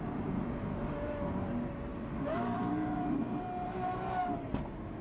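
Lamborghini Aventador SVJ's V12 running through a Gintani F1 exhaust while driving. About two seconds in, the engine note steps up and holds, then drops back shortly before the end.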